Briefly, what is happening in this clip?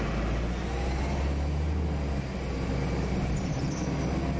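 Optare Solo bus's Mercedes four-cylinder turbo-diesel engine running under the floor, heard inside the saloon, with a turbo whistle.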